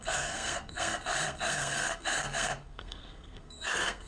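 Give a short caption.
Xenon CDD 505 cordless drill-driver driving a screw straight into hard wood with no pilot hole. The motor goes in several short trigger bursts.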